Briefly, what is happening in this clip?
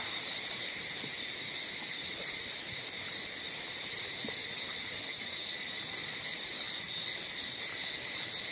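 Steady, high-pitched drone of insects calling in chorus, unbroken throughout.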